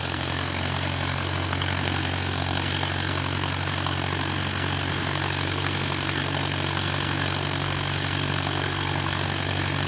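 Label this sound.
aircraft engine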